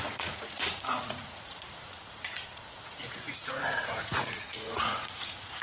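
Lamb chops sizzling quietly on a barbecue grill, with a few sharp clicks in the first second.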